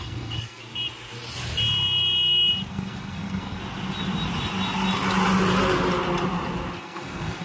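Heavy lorries and motorbikes passing on a road: a steady low engine rumble with tyre noise, swelling as a vehicle goes by about five seconds in. A short, high-pitched horn toot sounds about one and a half seconds in.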